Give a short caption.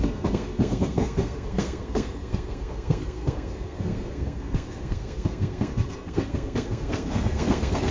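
Indian Railways passenger train running along the track.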